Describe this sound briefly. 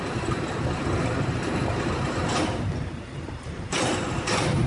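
Sawmill workshop noise.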